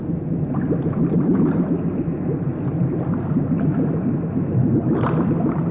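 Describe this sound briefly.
Underwater bubbling and gurgling over a steady low rumble, with irregular louder surges of bubbles from the divers' scuba regulators.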